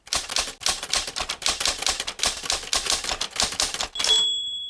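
Manual typewriter keys striking in a quick run of about four to five clacks a second. About three and a half seconds in, the bell dings at the end of the line, followed near the end by a short rattling burst as the carriage is returned.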